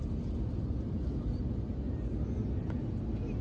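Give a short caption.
Steady low roar of an Airbus A320neo in flight, heard from inside the cabin: Pratt & Whitney PW1100G geared turbofan engines and airflow noise, with a few faint clicks.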